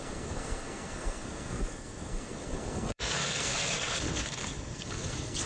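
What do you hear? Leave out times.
Wind buffeting the microphone over breaking surf.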